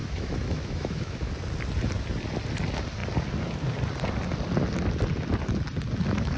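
Hurricane wind buffeting the microphone with a deep rumble, over heavy rain, with many scattered sharp taps throughout.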